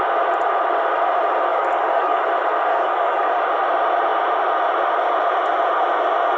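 Steady FM static hissing from the speaker of a TYT TH-9800 VHF transceiver tuned to the ISS downlink on 145.800 MHz. The channel is open with no voice on it once the astronaut has signed off his reply with "Over".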